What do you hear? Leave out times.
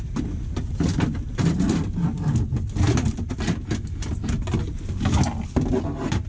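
Rustling and clicking from handling a fish and working the hook out with pliers, over a steady low rumble.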